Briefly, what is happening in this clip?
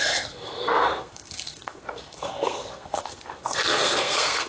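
Close-miked chewing and biting as two people eat rice and vegetable curry by hand, with scattered sharp clicks and a few short hissy bursts.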